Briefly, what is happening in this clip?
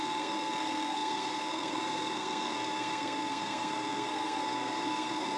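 Film projector running steadily, an even mechanical whir with a constant high hum and no change in speed.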